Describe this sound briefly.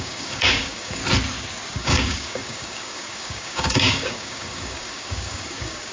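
Cut okra sizzling in hot oil in a frying pan, under a run of sharp knife strokes on a plastic cutting board as an onion is sliced.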